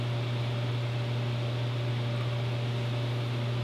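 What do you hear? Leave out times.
A loud, steady low hum with a hiss over it, starting abruptly just after the opening silence.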